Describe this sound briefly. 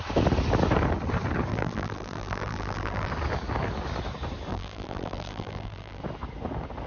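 Airliner engines running, heard under heavy, gusty wind buffeting the microphone.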